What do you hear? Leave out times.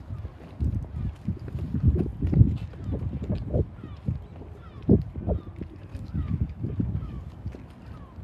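Wild birds chirping faintly.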